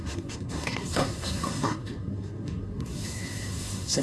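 Paper blending stump (tortillon) rubbing graphite shading into a paper tile: quick short scratchy strokes for about the first second, then a few lighter scattered rubs.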